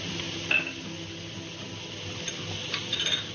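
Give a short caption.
Chopped onion sizzling steadily as it fries in hot butter and oil in a non-stick frying pan.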